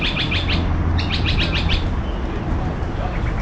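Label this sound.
bird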